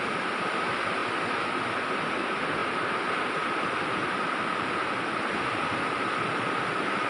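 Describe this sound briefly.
Steady rushing noise of water, even and unbroken.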